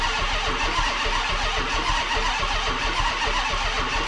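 Starter cranking a Dodge Charger police car's engine over steadily without it running on its own. The security light is blinking because the VIN has not been programmed, so the immobilizer is expected to keep it from starting.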